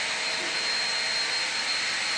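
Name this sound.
food processor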